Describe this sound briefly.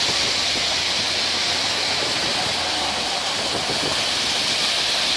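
Heavy rain falling on a city street, a steady hiss mixed with car tyres swishing over the wet road as traffic passes.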